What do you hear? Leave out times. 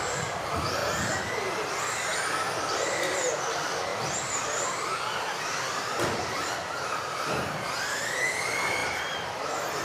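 Several electric off-road RC cars racing together, their motors whining up and down in pitch as they accelerate and brake.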